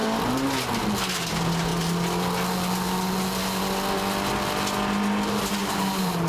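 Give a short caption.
VW Polo rally car's engine heard from inside the cabin, driven hard on a rally stage. Its pitch climbs under acceleration and drops sharply several times as the driver lifts and changes gear, with a constant hiss of tyre and road noise beneath.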